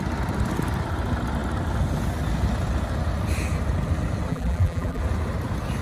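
Diesel engine of a Volvo FH truck running at low revs as the loaded rig creeps forward slowly, a steady low rumble with a brief hiss about halfway through.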